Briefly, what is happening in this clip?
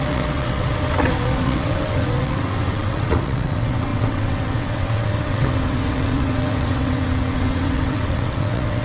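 Cat 335 Next Gen excavator running steadily under work, its diesel engine humming with a hydraulic whine.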